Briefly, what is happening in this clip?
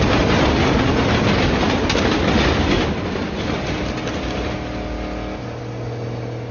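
Freight train rolling past with a rattling clatter that fades away steadily.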